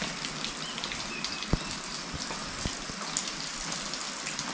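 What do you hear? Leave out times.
Steady rain falling in forest: an even hiss of drops with scattered drips and ticks.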